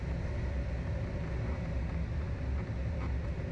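Steady rushing airflow and low rumble inside a glider cockpit during the landing approach, with a faint steady tone running under it.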